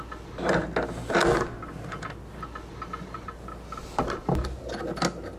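Steel tooling on a magnetic drill being knocked and clinked by hand as the Morse taper 3 arbor is drawn out of the spindle and a tapping chuck with its tap is fitted: a few separate metal knocks, then a quicker cluster near the end, over a steady low hum.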